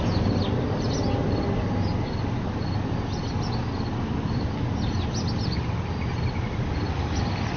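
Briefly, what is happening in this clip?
Small birds chirping with many short, high chip notes, over a faint high note that repeats at an even pace. A steady low rumble runs underneath.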